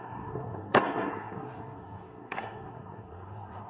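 Distant gunshots over a city, echoing: one loud shot about a second in with a long rolling echo, then a fainter shot about a second and a half later.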